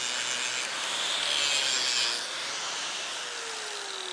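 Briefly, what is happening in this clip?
Stick welder arc crackling and hissing as a 7018 rod lays a cap pass over a porous TIG root weld on a steel hydraulic cylinder.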